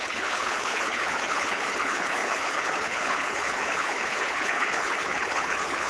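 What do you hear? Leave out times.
Audience applause.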